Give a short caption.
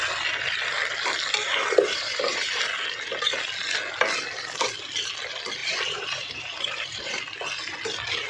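Cubed eggplant and potato frying in hot oil in a kadhai: a steady sizzle while the vegetables are stirred, with scattered light clicks and scrapes against the pan.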